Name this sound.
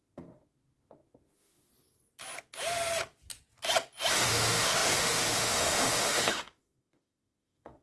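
cordless drill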